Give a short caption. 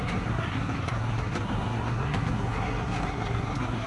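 Kubota RT-120 Plus single-cylinder diesel tractor engine running steadily under load as it hauls a loaded trailer, a constant low drone with light rattling.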